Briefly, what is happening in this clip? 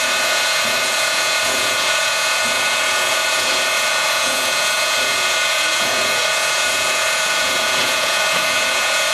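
East Broad Top Mikado No. 15 steam locomotive standing with steam up: a steady hiss and high whine.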